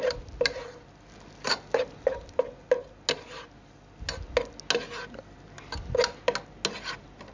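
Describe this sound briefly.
Spoon beating butter into mashed potato in a saucepan.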